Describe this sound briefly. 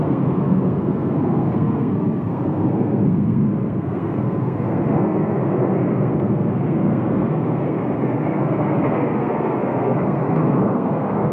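Roar of a tornado: a loud, steady rush of wind and rumble, with a faint howl that wavers in pitch.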